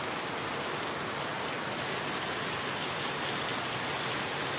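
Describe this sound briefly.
Heavy rain pouring down steadily, splashing on a concrete yard and corrugated metal sheets, a constant even hiss with no let-up.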